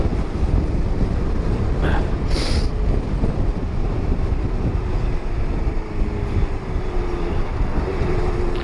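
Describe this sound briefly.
Motorcycle riding at road speed, with heavy wind rush on the microphone over a steady engine hum.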